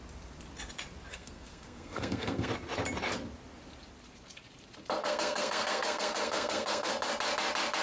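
Soft scraping as a metal spoon scoops granular carburizing compound into a small ceramic crucible. About four and a half seconds in, loud, rapid, even tapping starts on the ceramic crucible with a screwdriver handle, about eight taps a second, each with a short ring.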